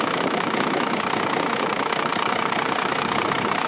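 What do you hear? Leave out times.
Diesel engine of a 2003 Kalmar DCD150-12 container forklift idling steadily, heard close at the open engine bay.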